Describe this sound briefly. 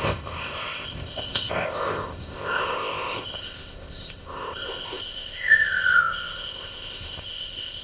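Steady high-pitched chorus of forest insects.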